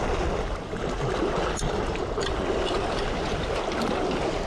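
Steady rushing of wind on the microphone, with a single sharp click about two seconds in.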